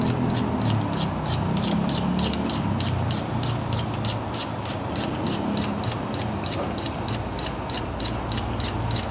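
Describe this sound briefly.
A small file rasping across the thin blade of a Victorinox keychain knife in quick, regular strokes, grinding the edge bevel from the spine side toward the edge.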